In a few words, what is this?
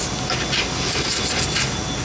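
razor blade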